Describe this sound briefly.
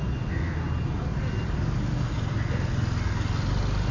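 Steady city street traffic: cars and motorbikes running along the road beside a pavement.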